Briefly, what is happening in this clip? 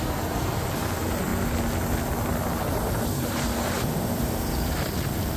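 LS V8 engine of a jet boat running steadily at speed, with the rush of water and spray from the jet.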